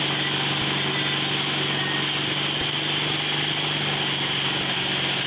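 MasterCraft ski boat's inboard engine running steadily at towing speed, a constant low hum under the rush of wind and churning wake water. The engine hum cuts off shortly before the end.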